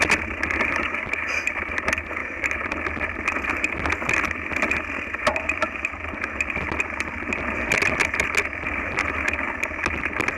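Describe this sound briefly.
Mountain bike on a bumpy dirt trail, heard through a handlebar-mounted camera: steady tyre and chassis noise with frequent sharp knocks and rattles as the bike is jolted.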